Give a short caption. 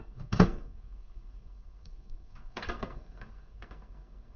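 Handling sounds of a powerline adapter being plugged into a wall socket and an Ethernet cable being connected: a series of clicks and knocks.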